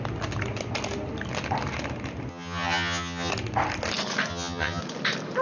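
Plastic chocolate wrapper crinkling as it is handled and torn open, in many short, sharp crackles that grow busier in the second half. A brief whine-like sound comes near the end.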